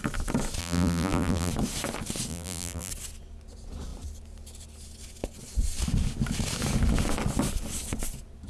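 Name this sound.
baking soda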